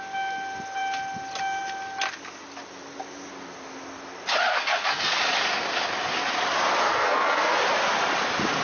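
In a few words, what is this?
diesel engine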